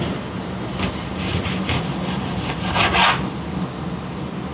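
Chef's knife slicing through orange peel and fruit on a wooden cutting board, a soft rasping cut with a few light knocks of the blade on the board, the loudest a little after three seconds in.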